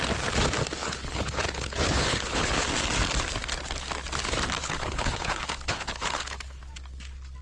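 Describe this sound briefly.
Dry Quikrete fast-setting concrete mix pouring from its paper bag into a post hole around a wooden post: a steady gravelly rushing hiss with rustling of the bag.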